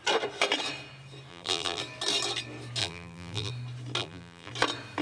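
Steel transmission parts clinking and clanking as a 700R4 sun shell is lowered and seated into the case by hand: a string of sharp metal clicks and knocks, with a steady low hum underneath.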